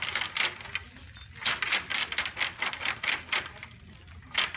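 Wooden flax brake clacking rapidly as its hinged blade is beaten down into the jaws, crushing retted flax stalks to break the woody shives away from the fibre. The clacks come about five a second in three quick runs, with short pauses about a second in and near the four-second mark.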